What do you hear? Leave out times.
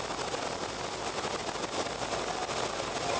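Cabin noise inside a BAe Avro RJ85 taxiing: a steady rush from its four Honeywell LF507 turbofans at low power, heard through the fuselage, with a faint high whine over it.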